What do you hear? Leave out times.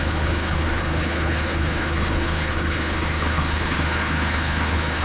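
Chevrolet Suburban's 5.3-litre V8 running at a steady high idle of around 3,000 rpm, heard from inside the cab. The idle is high because the engine computer has not yet relearned idle airflow for the newly installed throttle body.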